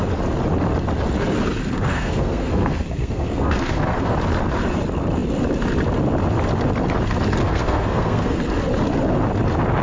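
Wind buffeting the camera microphone on a mountain bike descending at speed, over a steady rumble of tyres rolling on a dirt trail. The noise dips briefly about three seconds in.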